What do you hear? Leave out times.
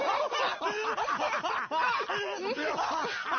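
An anime girl's high-pitched laughter: a short burst.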